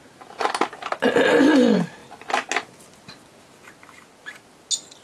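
Small plastic lids being twisted and popped off watercolor paint pots and set down: a few sharp clicks and clacks, with a brief squeaky scrape that falls in pitch about one and a half seconds in.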